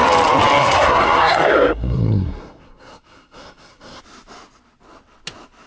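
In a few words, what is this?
scream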